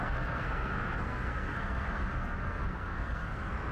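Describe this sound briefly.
Dense Interstate 5 freeway traffic running steadily: a continuous wash of tyre and engine noise that never lets up.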